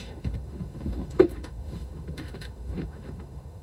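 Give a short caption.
Cables being handled and a power plug pushed into a Raspberry Pi.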